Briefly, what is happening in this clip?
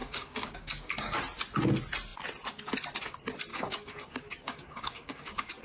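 Two people slurping hot-and-sour sweet potato noodles and their broth from bowls.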